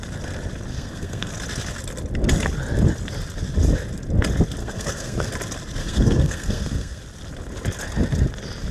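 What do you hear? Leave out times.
Downhill mountain bike rattling and thumping over bumps at speed, tyres running on mud and leaf litter, with irregular low knocks from the bike and trail throughout.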